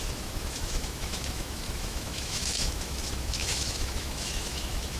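Dry leaf litter crackling and rustling under animals' footsteps: a few separate short scuffs, clearest about halfway through and near the end. A steady low hum from the trail camera's microphone runs underneath.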